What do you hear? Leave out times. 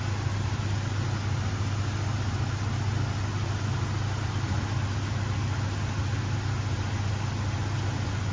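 Steady low hum under a constant rush of water, from a koi pond's pump and filtration system running.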